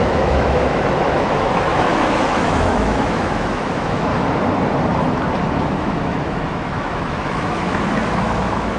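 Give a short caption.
A train passing on the rail line.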